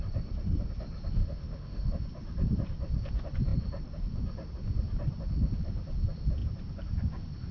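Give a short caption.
Husky panting continuously while on the move, heard close up from a camera carried on the dog, with a steady stream of thumps and rustles from its movement.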